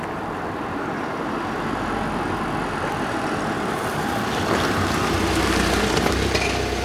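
A police van driving up and pulling alongside: its engine and tyre noise grow steadily louder and are loudest about five to six seconds in, with no siren.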